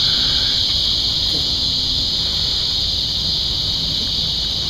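Steady high-pitched chorus of insects, a continuous buzz with no breaks.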